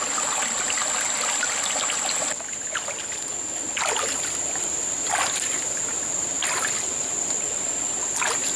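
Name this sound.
stream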